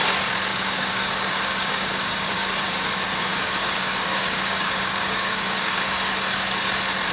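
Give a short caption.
Diesel engines of a Caterpillar 352 excavator and a Bell B30E articulated dump truck running steadily, with a constant hum.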